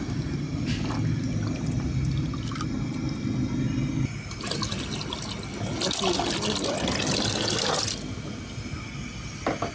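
Soaked chickpeas and their water poured from a plastic basket into an aluminium pot of water: a splashing rush lasting about three and a half seconds from just before the middle, over a low steady hum. A few sharp clicks near the end.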